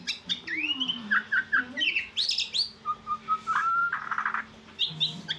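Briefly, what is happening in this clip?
White-rumped shama singing: a long, varied run of clear whistles, quick chirps and harsh squawky notes.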